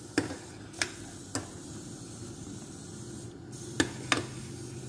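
Milk boiling in a steel pan with flour dumplings cooking in it, a steady bubbling hiss broken by a handful of sharp clicks.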